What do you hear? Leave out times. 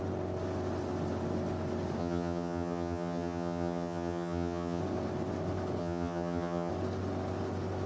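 Motorboat engine running steadily alongside.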